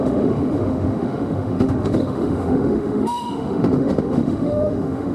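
Narrow-gauge passenger train running steadily, heard from an open carriage: a continuous rumble of wheels on the track with occasional clicks over rail joints. About three seconds in there is a brief high-pitched toot.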